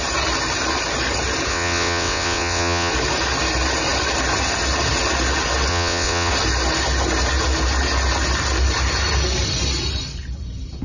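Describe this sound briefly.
American Standard Afwall toilet flushing through its flushometer valve.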